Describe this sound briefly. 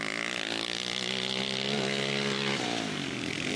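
Kawasaki KFX400 ATV's single-cylinder four-stroke engine under hard riding, revving up and dropping back again and again as the rider goes on and off the throttle. The pitch climbs through each run and falls away between them.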